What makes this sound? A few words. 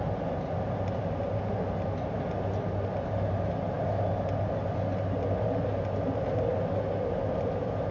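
train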